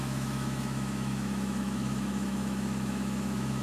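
1979 Plymouth Horizon TC3's 1.7-litre four-cylinder engine idling steadily and smoothly while still warming up after a cold start, heard from inside the cabin.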